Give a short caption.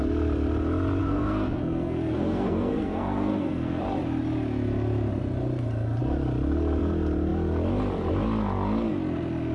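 2019 Yamaha XT250's air-cooled 250 cc single-cylinder four-stroke engine running under way on a dirt trail, its pitch rising and falling again and again as the throttle is opened and eased off.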